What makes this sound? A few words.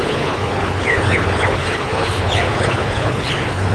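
ambience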